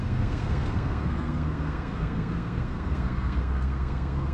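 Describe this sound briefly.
Busy street ambience: steady traffic rumble from cars on the road alongside.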